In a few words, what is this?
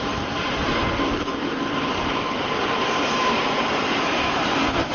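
jet engine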